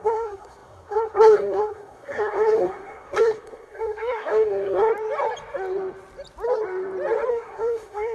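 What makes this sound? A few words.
dog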